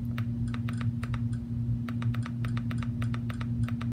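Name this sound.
remote control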